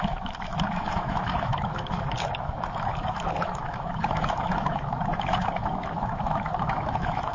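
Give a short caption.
Whirlpool air jets of a thermal spa pool churning and bubbling the water right at the microphone: a loud, steady rush of water.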